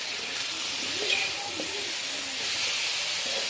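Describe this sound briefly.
Chopped squash and taro pieces sizzling in oil in a metal wok while a spatula stirs them, with the steady hiss of frying broken by scattered sharp clicks and scrapes of the spatula against the pan.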